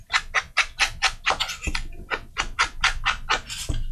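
Quick, even dabbing taps on paper, about five a second: an ink pad or blending tool being pounced around the edges of a journal page.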